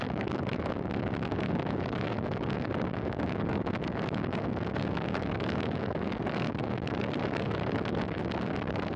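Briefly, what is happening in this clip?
Steady wind rush buffeting the microphone of a camera moving along a gravel road, with the tyres' rolling noise on the gravel beneath it.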